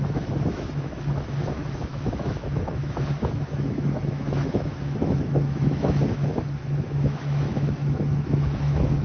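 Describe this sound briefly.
Engine of a small wooden fishing boat running steadily at cruising speed, with wind buffeting the microphone and water rushing past the hull.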